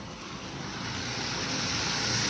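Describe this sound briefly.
N gauge model of a 205 series EMU running on the layout's track.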